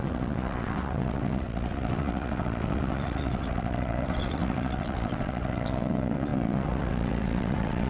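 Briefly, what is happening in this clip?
Go-kart driven at speed around an indoor track, heard from the driver's seat: its motor runs steadily, the pitch rising and falling through the corners.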